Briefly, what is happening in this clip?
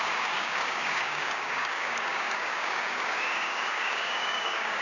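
A large congregation applauding, steady and sustained.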